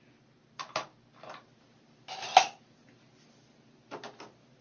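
Handling noises from small objects: a few short clicks and knocks, then a louder clatter lasting about half a second around the middle, and another quick cluster of clicks near the end.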